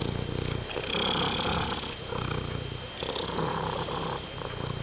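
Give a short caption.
Domestic cat purring, swelling and easing in a regular rhythm with its breathing.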